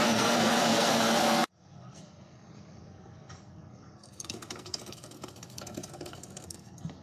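Electric food chopper's motor running at full speed, grinding chopped tomatoes into paste; it stops abruptly about one and a half seconds in. Then quieter clicks and knocks as the thick puree is tipped from the chopper bowl into a plastic jar.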